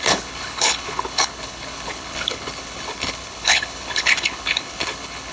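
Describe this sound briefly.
Rubber-gloved hands handling a small plastic vial of dye powder: quiet scattered clicks and rustles as the cap is twisted off, the powder tipped out and the cap put back.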